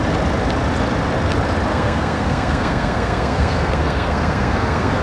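Steady low rumble of road traffic, with no speech over it.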